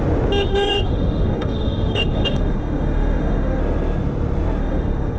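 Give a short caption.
A KTM Duke 200's single-cylinder engine runs under way, its note rising repeatedly as the bike accelerates.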